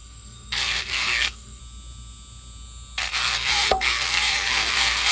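Hardell cordless rotary tool with a sanding drum, buzzing as it sands a wet resin 3D print, in two spells: a short one about half a second in and a longer one from about two and a half seconds in.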